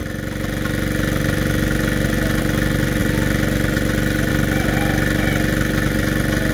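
An engine idling steadily at an even, unchanging pitch.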